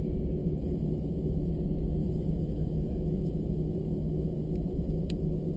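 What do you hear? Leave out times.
Inside the cabin of an Airbus A321 taxiing: a steady low rumble of its CFM56 engines at taxi power, with a constant hum.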